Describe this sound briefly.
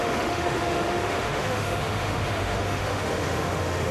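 Heavy dump truck's diesel engine running steadily, with a whine that wavers in pitch.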